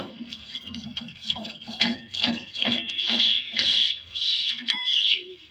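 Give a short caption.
Small birds chirping and squawking over and over, with short clicks and scrapes from a screwdriver turning the screws of a gas fryer's pilot-burner rail.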